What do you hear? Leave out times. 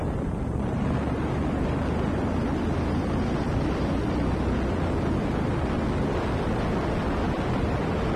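Wind noise buffeting a motorcyclist's helmet-mounted microphone while riding, over the steady low running of the motorcycle engine.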